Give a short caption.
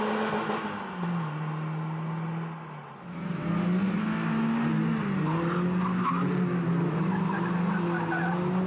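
Peugeot 306 rally car driven hard through tight corners: the engine revs rise and fall with gear changes, and the tyres squeal.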